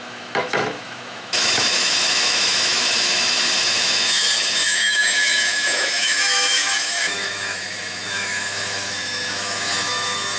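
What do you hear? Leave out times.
Table saw ripping a wide wooden slab lengthwise, the blade cutting steadily through the board.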